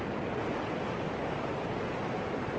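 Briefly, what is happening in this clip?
Shallow river running fast over boulders: a steady, even rush and gurgle of water.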